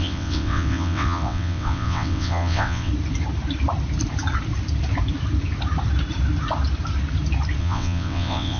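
Water dripping irregularly in small ticks, over a low steady rumble.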